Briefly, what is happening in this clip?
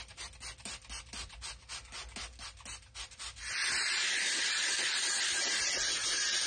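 McCulloch 1385 steam cleaner's nozzle hissing steam onto a truck's floor, with a towel rubbing in the first part.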